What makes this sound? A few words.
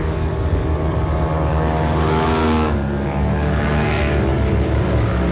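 motorcycle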